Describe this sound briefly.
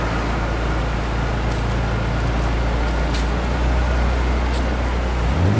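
City road traffic.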